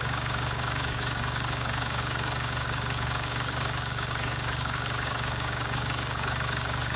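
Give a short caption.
A 2010 Mazda BT-50's 3.0-litre turbo-diesel four-cylinder idles steadily.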